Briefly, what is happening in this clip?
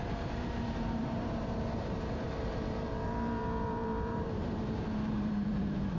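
Engine of a track-day vehicle heard onboard, running hard through a lap. Its pitch sags and climbs again with lifts and gear changes.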